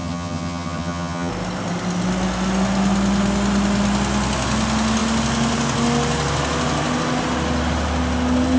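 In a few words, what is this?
garbage truck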